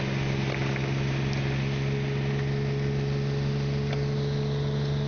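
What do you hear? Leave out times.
Interior sound of a 1988-89 New Flyer D40HF diesel city bus under way: the engine drones at a steady pitch.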